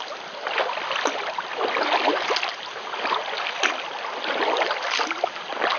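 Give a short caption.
Kayak paddle strokes in calm lake water.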